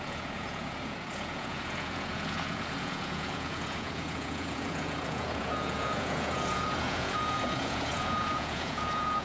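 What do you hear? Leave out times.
Case 580L backhoe's four-cylinder Case 4-390 diesel running, with its reverse alarm beeping.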